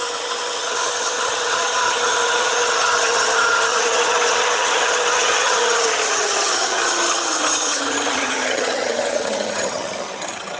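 Angle grinder grinding the top of a freshly welded metal fitting clamped in a vise: a steady grinding hiss over the motor's whine. About halfway through, the whine starts dropping steadily in pitch, and the grinding noise eases off near the end.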